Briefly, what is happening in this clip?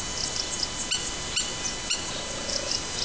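Birds chirping over a steady hiss: many short, high chirps, with a lower call repeating on and off.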